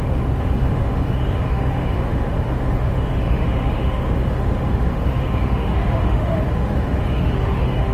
Dunkerque Port Socarenam - DK Port Socarenam
Repair dock at Dunkerque harbour on Christmas eve 2008. Zoom H2.
16 April 2009, 00:48